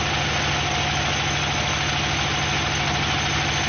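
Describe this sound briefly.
Band sawmill running and cutting lengthwise through a large mahogany log: a steady machine drone with the hiss of the blade in the wood.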